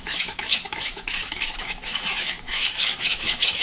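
Flat wire whisk beating a thin batter of flour, sugar and milk in a plastic bowl: a quick, rhythmic run of scraping strokes of wire against the bowl.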